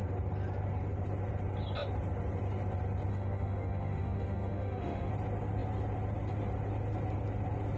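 Tugboat's diesel engine running steadily, a loud low drone heard on deck while the boat manoeuvres. A brief high squeak sounds about one and a half seconds in.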